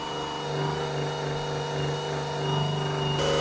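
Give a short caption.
Cordless drill running steadily at constant speed, spinning a rubber decal-eraser wheel against a painted truck door to strip vinyl lettering; a steady motor whine with the wheel rubbing on the panel.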